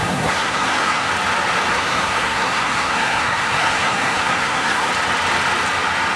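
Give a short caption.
Tracked asphalt paver's diesel engine running steadily while it lays asphalt.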